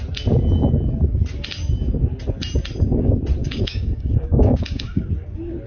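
Air rifle shots and pellets striking steel swinging targets: sharp cracks about once a second, some in quick pairs, stopping about five seconds in, over a steady low rumble.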